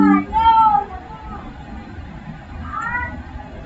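The fading end of a low ringing note, with a cat meowing: two short calls that rise and fall in pitch in the first second, and one more about three seconds in.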